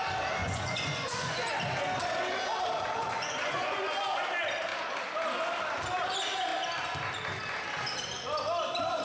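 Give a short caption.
Handball game sounds in an echoing sports hall: players and spectators shouting, with the handball bouncing on the wooden court.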